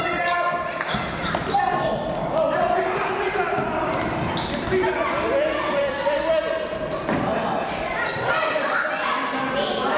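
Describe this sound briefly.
Basketball bouncing and being dribbled on a hardwood gym floor during play, with a string of sharp knocks, under indistinct voices of players and spectators in the gym's echo.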